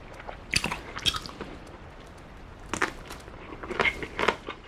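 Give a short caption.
Close-miked eating sounds: a person biting and chewing oven-baked chicken drumstick meat, with irregular crackly bites and smacking between quieter chewing.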